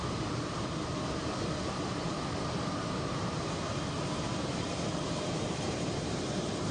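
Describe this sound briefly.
Carbon brushing (peach-skin finishing) machine running, fabric passing over its brush rollers: a steady mechanical noise with a few faint steady tones in it.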